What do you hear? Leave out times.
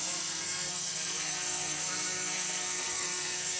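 Hexacopter's six motors and propellers buzzing steadily as it hovers, a dense whine made of many even tones that holds level throughout.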